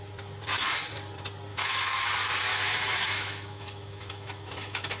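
Hand-tool and handling noise from a laser printer being dismantled: a sharp click about a second in, then a scraping rush lasting a second and a half, and a few small ticks, as a screw is undone and the formatter board is worked loose from the chassis.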